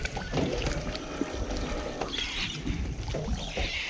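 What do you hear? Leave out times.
Water lapping against the hull of a small fishing boat, with scattered light knocks and splashes.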